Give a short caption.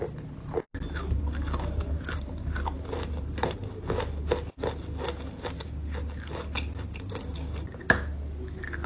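Close-up crunching and chewing of lumps of wet chalk: repeated sharp bites and crunches mixed with moist mouth sounds. There are a few very brief breaks in the sound where clips are joined.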